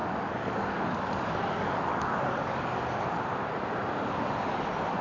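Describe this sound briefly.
Steady road traffic noise: the even hiss of tyres passing on a nearby road, swelling and fading slightly.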